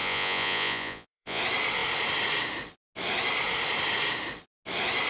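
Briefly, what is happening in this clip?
Iguana hissing.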